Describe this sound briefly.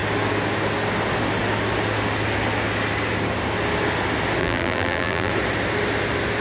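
A standing train running steadily: a low engine drone under an even hiss, with no change in level.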